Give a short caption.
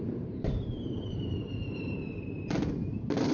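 Daylight fireworks shells bursting into coloured smoke.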